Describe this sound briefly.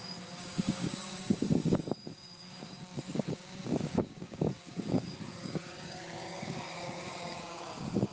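DJI Flame Wheel F450 quadcopter's brushless motors and propellers humming steadily as it descends under failsafe return-to-home, growing louder as it comes down overhead.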